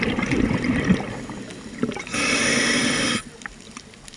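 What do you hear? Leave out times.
Scuba diver breathing underwater through a regulator.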